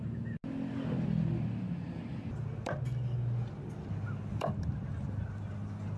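Axe head striking into a rotten wooden stump twice, two sharp chops about two seconds apart.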